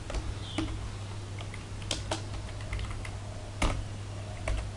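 Sparse computer keyboard keystrokes, a handful of short clicks with a few sharper ones around two seconds in and near four seconds, over a low steady hum.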